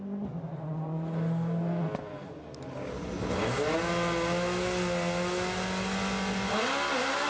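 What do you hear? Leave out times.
Turbocharged four-cylinder World Rally Car engines running and revving as the cars drive through.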